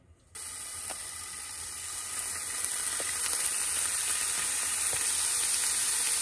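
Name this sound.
frying meat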